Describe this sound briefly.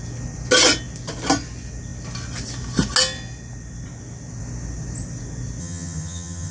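Stainless-steel lid and wire basket of a small ultrasonic cleaner being handled: a few sharp metallic clanks.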